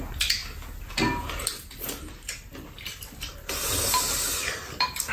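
Spoons clinking and scraping against bowls during a meal, with scattered sharp clicks and a second-long hiss of noise about three and a half seconds in.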